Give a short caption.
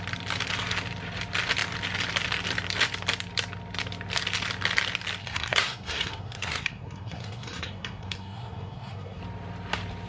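Clear plastic packaging bag crinkling and crackling as it is handled and pulled open, with many sharp crackles.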